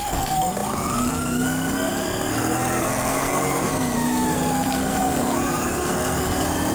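Police siren in wail mode, rising and falling in slow sweeps about four to five seconds long.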